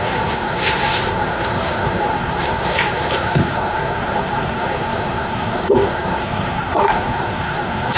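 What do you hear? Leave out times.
Kitchen utensils and cookware handled at the stove: scattered clinks and knocks against a pot.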